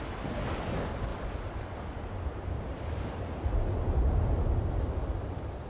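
Ocean surf: waves breaking and washing in, with wind, the low rush swelling louder a little past the middle.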